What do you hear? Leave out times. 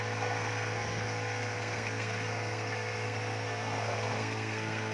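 Wastewater treatment plant machinery running steadily: a continuous mechanical hum with several held tones, over water churning in the treatment tank.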